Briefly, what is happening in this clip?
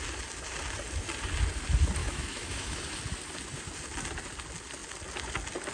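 Outdoor ambience with no speech.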